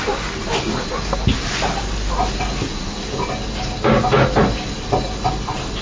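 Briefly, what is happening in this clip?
Thin clear plastic bag crinkling and rustling in irregular bursts as a kitten paws and bites at it and a hand pushes it about.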